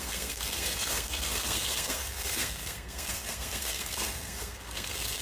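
Rustling and crinkling of clothing being handled as a garment is picked up and unfolded, with a few soft knocks.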